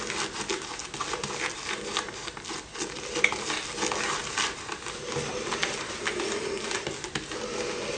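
Shaving brush whipping soft shaving soap into thick lather in a mug: a continuous wet, crackling squish of foam made of many small quick clicks.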